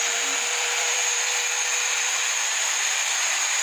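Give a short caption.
Electric drill mounted upright in a drill stand as a homemade sander, running continuously while the edge of a wooden board is pressed against its sandpaper. It makes a steady motor whine with a gritty sanding hiss, and its pitch dips and recovers slightly as the load changes.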